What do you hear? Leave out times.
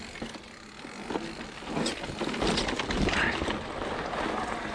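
Mountain bike riding down a rough trail: wind rushing over the microphone, tyres on dirt, and a steady run of knocks and rattles from the bike over bumps.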